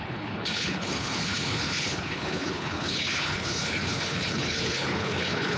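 Steady mechanical running with a rushing hiss, as air or cleaning fluid is forced from a hose nozzle into a clogged catalytic converter's inlet. The hiss surges briefly about a second in and again about three seconds in.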